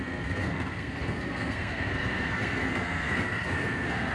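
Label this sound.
train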